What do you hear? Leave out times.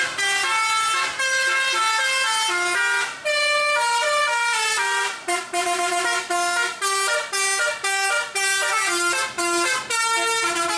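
Tour bus's Basuri 'telolet' multi-tone horn with roof-mounted trumpets, playing a fast tune of short stepped notes.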